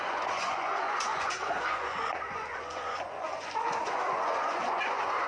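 A flock of caged laying hens clucking and calling together in an overlapping chorus, with a few sharp clicks in the first half.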